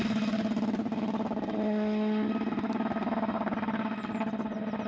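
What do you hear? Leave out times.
Rally car engine running hard as the car approaches along the stage.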